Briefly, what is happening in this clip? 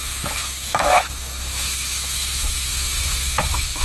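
Sliced pork sizzling as it fries with garlic in a hot frying pan, a steady hiss.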